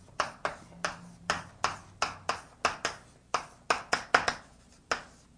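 Chalk writing on a blackboard: an irregular run of short, sharp taps, about three a second, as each letter is struck onto the board.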